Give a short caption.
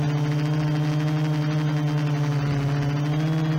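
Quadcopter's brushless motors and propellers humming steadily in flight, heard from the camera on the craft itself; the hum drifts slightly up and down in pitch as the motors adjust their speed.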